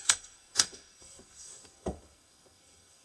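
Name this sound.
rifle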